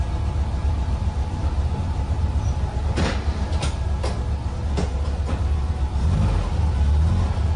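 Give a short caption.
1964 Volkswagen bus's air-cooled flat-four engine running with a steady low rumble.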